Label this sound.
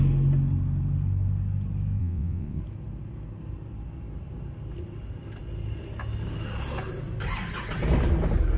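car engine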